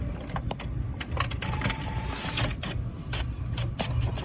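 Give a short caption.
Inkjet printer mechanism working: a string of irregular clicks and ticks.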